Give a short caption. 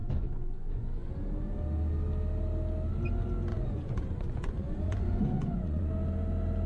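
Isuzu front-lift truck's diesel engine running.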